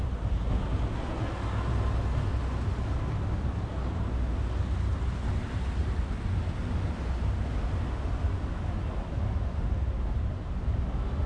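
Wind rushing over the microphone of a camera riding along on a bicycle: a steady, low rumbling rush with no breaks.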